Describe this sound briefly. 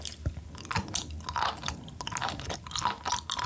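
Close-miked, wet, crunchy chewing of raw spoon worm (gaebul), a dense run of quick crisp clicks and squelches.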